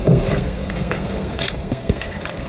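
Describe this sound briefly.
Hands kneading and squeezing foamy slime, giving scattered soft crackles and little pops with a few duller squishy thuds.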